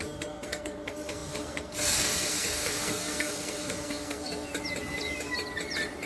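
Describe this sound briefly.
Merseyrail electric train at the platform.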